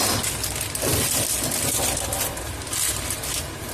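A plastic snack packet crinkling and crackling as it is handled, with two louder crackles about a quarter second and a second in, over a steady low hum.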